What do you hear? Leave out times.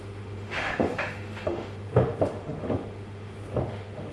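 Eating noises with bare hands at a table: a handful of short clicks and knocks from fingers working food on plates and chewing, over a low steady hum.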